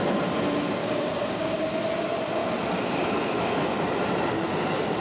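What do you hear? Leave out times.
Keihan 7000-series VVVF electric train pulling out of a station and picking up speed, its motor whine slowly rising in pitch over the running noise of the wheels on the rails.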